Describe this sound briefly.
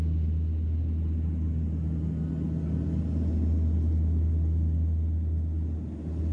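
Cabin drone of a Dash 8 twin turboprop climbing after takeoff: a deep, steady propeller and engine hum heard from inside the cabin, which dips briefly now and then.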